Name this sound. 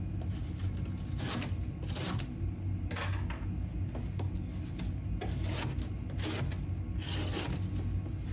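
knife cutting cardboard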